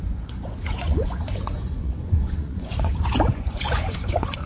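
Shallow pond water sloshing and trickling, with scattered small splashes and clicks, as someone wades and works through the water and mud searching for crab burrows.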